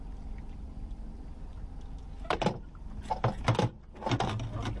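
Boat motor running steadily at trolling speed. About halfway through comes a run of loud, sharp knocks and clatter on the boat.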